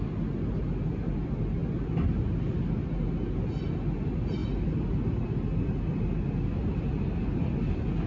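Steady low rumble inside a New York City Subway car as the train pulls out of the station, with a few faint clicks about two and four seconds in.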